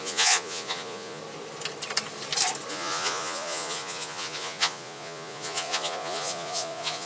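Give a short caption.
Corded power drill run in a few short bursts into a wooden bench frame, with many clicks, knocks and rattles of tools and bar clamps being handled in between.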